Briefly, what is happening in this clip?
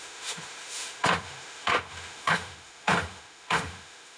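A series of irregular knocks and scrapes, some in quick clusters.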